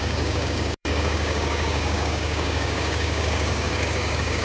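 Engine-driven water pump running steadily with a low hum while it drains the pond. The sound cuts out for an instant about a second in.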